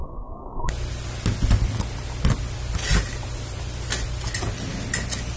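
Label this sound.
toy figure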